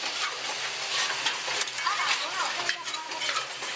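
Automatic micro switch assembly machine running: a steady hum under a dense, continuous stream of small mechanical clicks and clatter from its moving parts. Faint voices come in about two seconds in.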